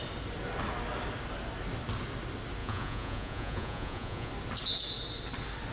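Basketball game in a gym: sneakers squeak on the court floor a few times, most around four and a half seconds in, over a steady murmur of crowd noise.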